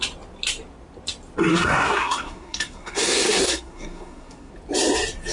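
A man eating spicy instant ramen. There are three loud, noisy bursts of mouth and breath sounds, about two, three and five seconds in, with faint small clicks between them.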